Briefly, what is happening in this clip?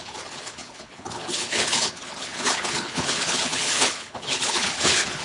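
Christmas wrapping paper being torn and crumpled off a gift box.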